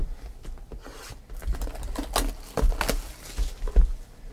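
Cardboard trading-card boxes being handled and set down on a table: a string of short knocks and scrapes, with a stretch of crinkling from the packaging about three seconds in.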